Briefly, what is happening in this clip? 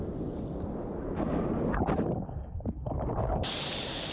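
Seawater rushing and splashing around a surfer's GoPro, with wind buffeting the microphone.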